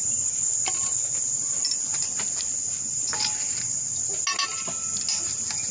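Garlic cloves and a red chilli dropped onto a stainless steel plate: a few light taps, then two sharp clinks about four seconds in with the plate ringing briefly. A steady high-pitched insect chorus runs underneath.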